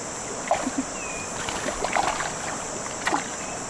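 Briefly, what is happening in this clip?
Water sloshing and splashing around a person wading in a shallow river pool.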